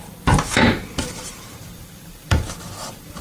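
Fingers picking and scraping at frozen silicone and nitrile gasket material bonded to a test plate. There are a few sharp clicks and scrapes, the loudest about half a second in.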